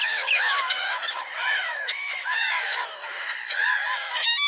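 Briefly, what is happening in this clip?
A large flock of wild geese calling, many honking voices overlapping in a dense chorus.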